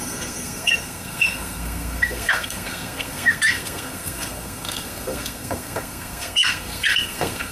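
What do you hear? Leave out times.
Whiteboard marker squeaking on the board in short, irregular high chirps as an equation is written stroke by stroke.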